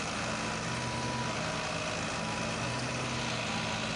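Diesel engines of two tractors, a Mahindra 575 DI and a Farmtrac 60 EPI, running steadily under load as they pull against each other in a tug-of-war.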